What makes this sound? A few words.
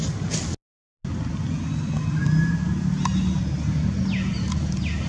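vehicle engine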